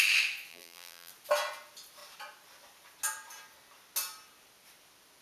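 Stainless steel dog food bowl clanking four times as a rottweiler puppy eats from it, each clank ringing briefly.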